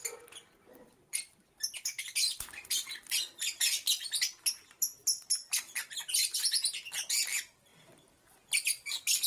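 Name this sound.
lovebird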